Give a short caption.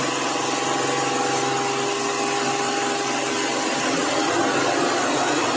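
Heavy diesel engine of road-paving machinery running at a steady speed, a continuous drone.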